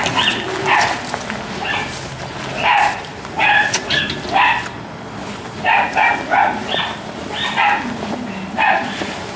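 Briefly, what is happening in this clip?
A dog barking over and over, short barks coming in quick runs with brief pauses between them.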